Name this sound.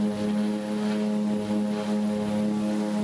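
aircraft engine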